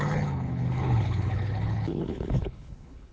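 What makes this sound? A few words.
truck engine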